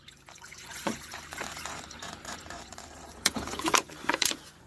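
Water poured from a plastic bottle into a shallow tile water dish, a steady splashing hiss, with a few sharp clicks and knocks about a second in and again near the end.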